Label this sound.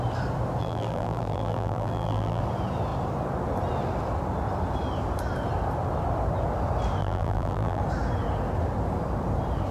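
bird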